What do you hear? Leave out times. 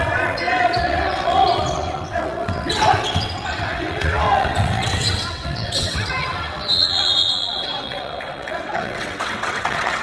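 A basketball bouncing on a hardwood gym court during play, under the chatter and calls of spectators and players in a large gymnasium.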